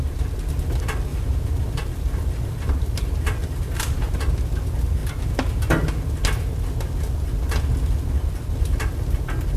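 A wood fire burning in a stove: a steady low rumble with irregular sharp pops and crackles throughout.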